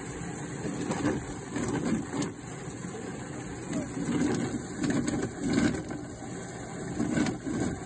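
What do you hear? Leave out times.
Homemade barrel-type chicken plucker running, its motor spinning the plate while the scalded chicken rubs and thumps against it and its feathers come off.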